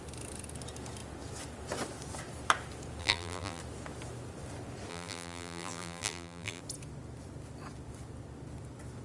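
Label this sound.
wrench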